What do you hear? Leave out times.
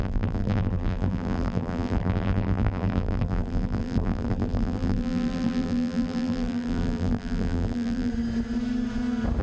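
Electric motors and propellers of a Gaui 540H multirotor, heard from the camera riding on it: a steady hum whose pitch wavers up and down as the motors speed up and slow down, over heavy wind buffeting on the microphone.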